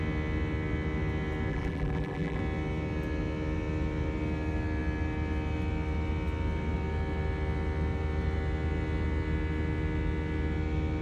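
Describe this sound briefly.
Cabin noise of a jet airliner's turbofan engines during the climb after takeoff: a loud, steady drone with a deep hum and several steady tones layered over it.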